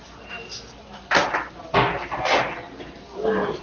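Several sharp knocks and clatter of items being handled on a metal wire shelf of glassware and dishes, starting about a second in, with a short murmur of a voice near the end.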